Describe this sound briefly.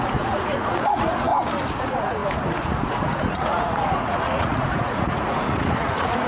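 Pugs barking now and then over the steady chatter of a crowd of people.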